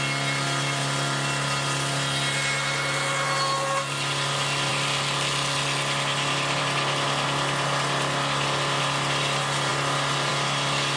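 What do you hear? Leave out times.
A 1920 circular sawmill running.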